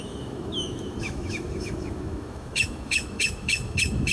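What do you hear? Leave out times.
Birds calling: a string of short, falling chirps.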